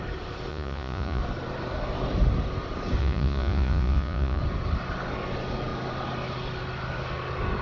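BNSF diesel-electric freight locomotives running with a steady engine drone and hum, over the low rumble of the moving train.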